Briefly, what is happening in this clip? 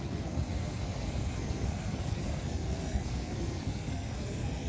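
Water pouring through a dam's open spillway gates.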